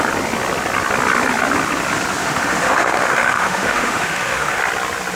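Bell 212HP helicopter in low flight: the rapid, steady chop of its two-bladed main rotor over turbine noise, swelling slightly about halfway through and easing near the end.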